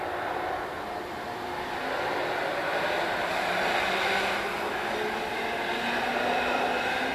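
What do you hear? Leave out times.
Istanbul M6 metro train pulling out of an underground station, its motors' whine rising slowly in pitch as it gathers speed.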